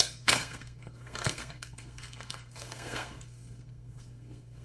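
A clear plastic bag crinkling as a piece of stiff Aida cross-stitch fabric is slid out of it, in a few short rustling bursts, the loudest right at the start, dying away after about three seconds.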